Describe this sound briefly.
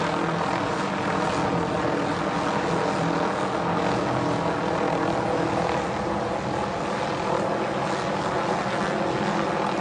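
Light helicopter flying close by, its rotor and engine running steadily and loudly.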